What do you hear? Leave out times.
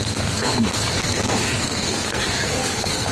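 White-tailed deer walking through dry leaf litter, making faint scattered crunches and snaps.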